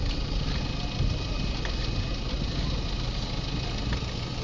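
Car engine and tyre rumble heard from inside the cabin while driving slowly, a steady low drone with a few faint clicks.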